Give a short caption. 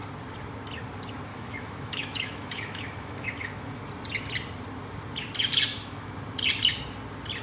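Pet budgerigars chirping.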